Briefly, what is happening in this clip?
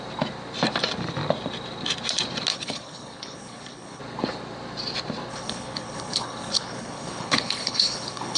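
Small parts and hand tools being handled on a workbench: irregular sharp clicks and taps.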